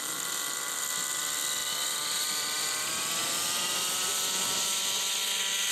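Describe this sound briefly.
A 90-size nitro RC helicopter (Edge Rave ENV) runs with its glow engine and rotor, the pitch climbing steadily as the head spools up and the helicopter lifts off.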